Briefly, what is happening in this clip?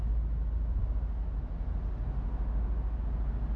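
Wind buffeting a GoPro Hero 8's built-in microphone: a steady low rumble, with street traffic noise underneath.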